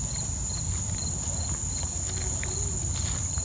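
Insects chirping outdoors: a steady high trill with a fainter chirp repeating a little over twice a second, over a low rumble.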